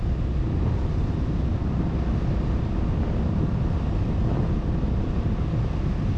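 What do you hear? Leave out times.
Honda Rebel 1100 DCT's 1084 cc parallel-twin engine running steadily at highway cruise, about 110 km/h, under a heavy low rush of wind and road noise.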